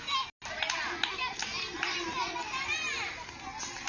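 A crowd of children at play, shouting and chattering over one another. The sound cuts out completely for a moment about half a second in.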